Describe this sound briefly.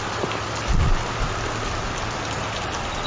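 Steady rain falling on trees and ground.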